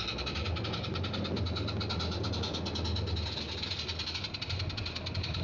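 Small live-steam garden-railway locomotive running, its exhaust chuffing in a rapid, even beat.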